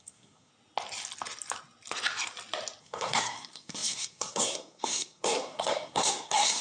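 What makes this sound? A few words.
spoon and bowl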